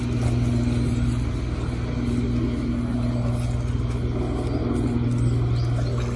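A steady low motor hum at one even pitch, holding without change.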